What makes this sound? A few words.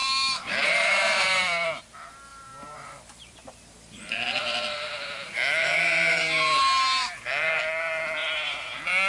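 bleating animal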